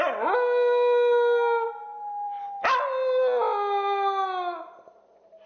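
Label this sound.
dog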